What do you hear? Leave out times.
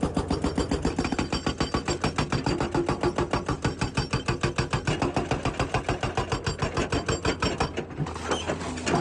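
Excavator-mounted hydraulic breaker hammering reinforced concrete in rapid, steady blows, stopping and starting a few times.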